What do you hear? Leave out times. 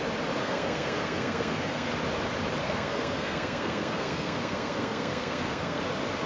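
Ocean surf breaking in a steady wash of white water.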